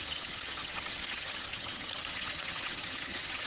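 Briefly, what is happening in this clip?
Steak searing in hot oil in a cast-iron skillet: a steady sizzle with many small crackles of spattering oil.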